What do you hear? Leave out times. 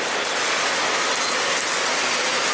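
O scale model train, a K-Line NYC Hudson steam locomotive pulling heavyweight Pullman cars, rolling on three-rail track.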